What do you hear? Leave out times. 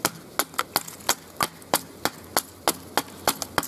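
Hand-held wooden bow saw cutting through a split wooden board.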